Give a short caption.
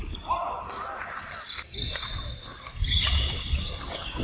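Badminton rally on a wooden court: sharp racket strikes on the shuttlecock and high, short shoe squeaks.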